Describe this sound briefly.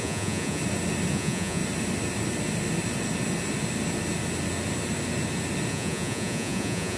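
Centrifugal chiller compressor and motor running steadily under load: a constant rushing hum with several steady high-pitched whines over it.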